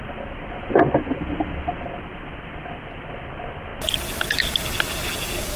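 Water noise picked up by a Water Wolf underwater camera's housing as it moves through the water, with one sharp knock about a second in and a short run of clicks and ticks about four seconds in.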